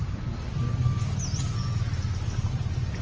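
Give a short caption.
Outdoor ambience.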